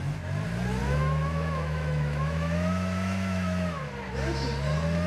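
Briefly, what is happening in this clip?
Rock-crawler buggy's engine revving as it climbs a rock ledge.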